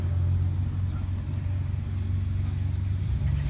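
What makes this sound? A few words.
car engine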